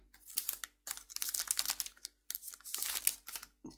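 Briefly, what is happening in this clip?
Scissors snipping open a foil Magic: The Gathering booster pack.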